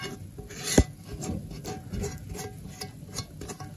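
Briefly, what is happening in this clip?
Silicone spatula scraping thick cheese sauce out of a nonstick skillet in quick, irregular strokes.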